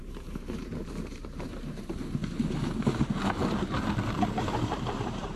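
A sled sliding down packed snow, a hissing, crackling scrape that grows louder as it comes closer.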